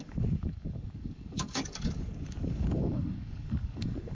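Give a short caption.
An alligator gar splashing at the surface as it is pulled to the side of an aluminum jon boat. Scattered knocks and thumps against the hull follow as the fish is lifted aboard.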